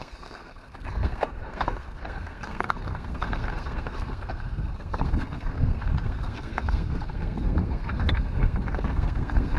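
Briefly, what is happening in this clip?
Mountain bike riding down a rocky singletrack: tyres rolling over loose stones, the bike rattling with many small knocks, and wind rumbling on the microphone.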